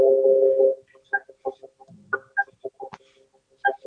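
Steady electrical hum with several held tones coming through a participant's open microphone on a video call, which the host blames on his electricity supply. About a second in it breaks up into choppy, garbled blips.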